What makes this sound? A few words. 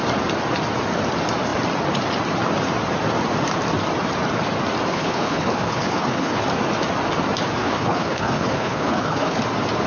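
rain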